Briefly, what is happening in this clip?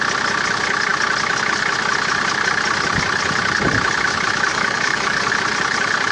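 Toyota 1HZ 4.2-litre inline-six diesel, fitted with an aftermarket turbocharger, idling steadily.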